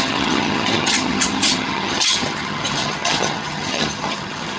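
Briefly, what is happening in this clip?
Steel bricklaying trowel working bricks and mortar: irregular sharp clinks and taps against brick, with short scrapes scattered through.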